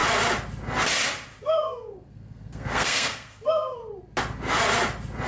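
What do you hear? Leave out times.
Scag Cheetah zero-turn mower's engine cranked by its electric starter without catching.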